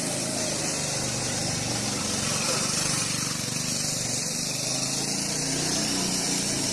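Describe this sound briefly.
Small petrol engine of a kids' off-road buggy running under way, its speed rising and falling as the buggy is driven around.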